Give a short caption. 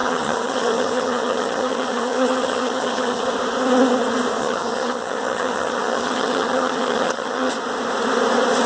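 Many honey bees from a colony nesting in a house's eave, buzzing in a dense, steady hum.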